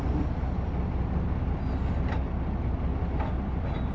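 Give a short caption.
Heavy diesel engines of a Volvo crawler excavator and a Hyundai dump truck running steadily under load while the excavator digs and loads dirt and rock into the truck's bed, with a few brief knocks along the way.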